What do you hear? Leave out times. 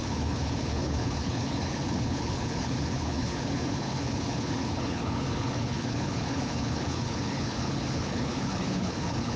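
Interior sound of a Hudson-Bergen Light Rail car running and slowing: a steady rumble and hum of motors and wheels on rail.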